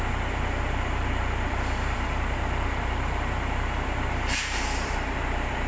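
Diesel engine of the heavy lifting machine running steadily under load while it holds a container van, with a brief loud hiss of air about four and a half seconds in.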